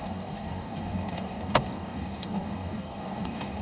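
Metal hardware on a Coach canvas handbag clicking and clinking lightly as the bag is handled and opened, with one sharp click a little under two seconds in, over a steady low hum.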